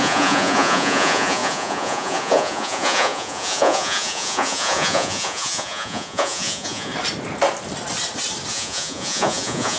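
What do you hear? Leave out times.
A large knife blade scraping along a bluefin trevally and knocking on the wooden board in quick repeated strokes, the rasp of the scales being worked off the fish.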